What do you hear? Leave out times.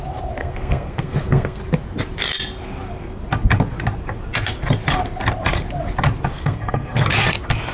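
Metal clicks and clanks of a two-piece hook coil spring compressor being fitted and handled on a car shock absorber's coil spring. There are four short bursts of a power tool.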